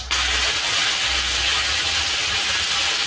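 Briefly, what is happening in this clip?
Electric welding arc on steel plate.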